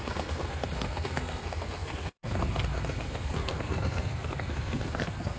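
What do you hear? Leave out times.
Steady rain falling, heard as an even hiss dotted with many separate drop ticks.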